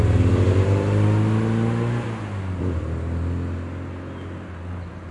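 Classic Mini's A-series four-cylinder engine driving away, rising slowly in pitch as it accelerates and dropping about two and a half seconds in. It then fades steadily as the car recedes.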